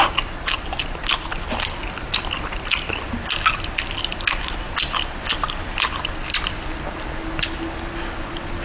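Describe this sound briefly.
Close-miked chewing of spicy pork trotters: wet mouth clicks and smacks scattered throughout.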